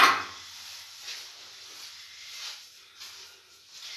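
A ceramic bowl clinks once at the start. Then come faint, soft rubbing and light knocks as hands work margarine in a wide earthenware mixing dish.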